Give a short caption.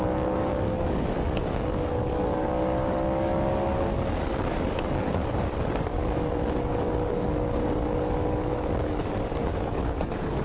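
Yamaha R1's crossplane inline-four running at highway cruising speed, its note slowly rising and falling and stepping in pitch a few times, over a heavy rush of wind noise.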